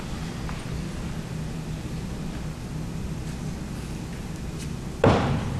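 Thrown axes striking wooden plank targets. The first hit is a sharp, loud knock with a short ringing tail about five seconds in, and a second, softer knock follows well under a second later, over a low steady hum.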